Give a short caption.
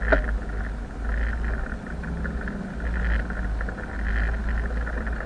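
Replacement bus driving on a road, heard from inside: a steady low engine and road rumble, with a few sharp clicks and knocks from the body.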